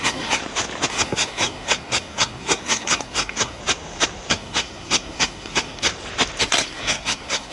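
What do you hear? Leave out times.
A Nico Strobe Flash ground fountain burning.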